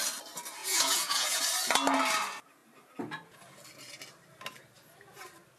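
Steel cookware clattering: the steel plate used as a lid and the spatula clanking against the steel kadai for about three seconds, then stopping abruptly. A few lighter knocks of a steel ladle stirring the thick egg curry follow.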